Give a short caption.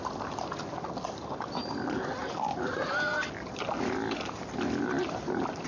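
Wild boars rooting and eating acorns in forest soil: short crunching, snuffling clicks.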